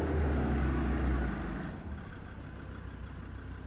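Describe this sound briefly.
Cars driving past on a street, engine rumble swelling and fading as each goes by.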